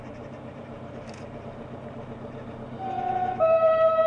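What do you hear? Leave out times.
SM42 diesel locomotive's engine running steadily under power as it pulls away with a train of cement hopper wagons.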